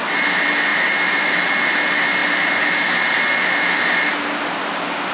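Station platform departure bell ringing steadily for about four seconds, then stopping abruptly, while the Shinkansen train waits to depart. A steady low hum runs underneath.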